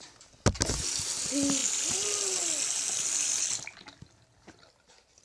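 Bathroom sink tap turned on with a sudden start, water running steadily into the basin for about three seconds, then shut off.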